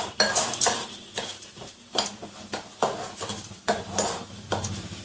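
A wire whisk stirring dry wheat flour and semolina in a glass bowl: irregular scrapes with light clinks against the glass.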